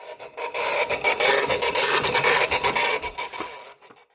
Sound effects > Objects / House appliances
A chatter telephone passing by.